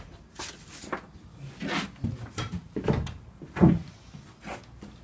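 Footsteps and knocks on a wooden subfloor inside a framed house, irregular, about one every half second to a second.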